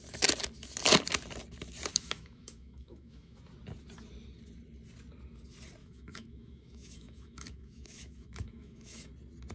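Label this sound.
card pack wrapper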